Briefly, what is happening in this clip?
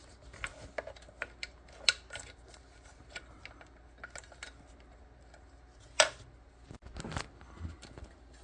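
Irregular clicks, taps and rustles of electrical cables and a screwdriver against an e-bike's frame as the wiring is fished through the frame.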